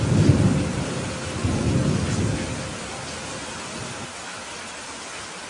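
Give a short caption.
Steady rain with rolls of thunder.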